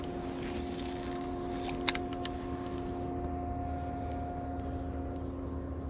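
Small boat motor running steadily: a low hum with a few held tones. One sharp click about two seconds in.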